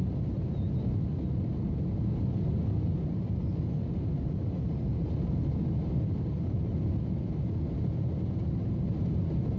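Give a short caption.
Steady low roar of engine and airflow noise inside the cabin of an Airbus A320 airliner climbing out after takeoff.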